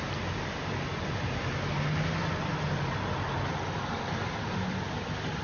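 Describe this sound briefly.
Road traffic: pickup trucks towing trailers go by at low speed, engines humming low over tyre and road noise.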